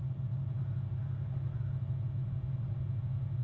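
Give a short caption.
A steady low rumble throughout, with short bird calls over it.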